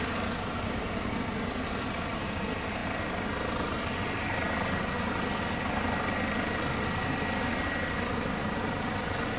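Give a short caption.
Airbus H145 rescue helicopter hovering overhead during a winch operation: a steady drone of rotor and twin turbines, with a thin high whine that fades in and out a few times.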